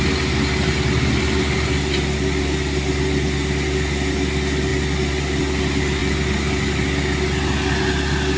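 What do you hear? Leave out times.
Diesel engine of a small tracked excavator idling steadily.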